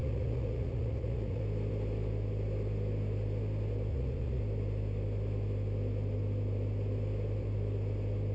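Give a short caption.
Steady drone of a Robin light aircraft's piston engine and propeller in cruise, heard inside the cockpit.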